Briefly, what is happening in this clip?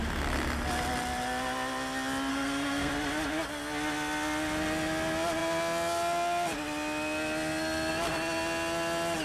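Radical SR3 RSX's 1340 cc motorcycle-derived four-cylinder engine at race pace, heard from onboard. It pulls hard with the revs climbing in steps through several upshifts.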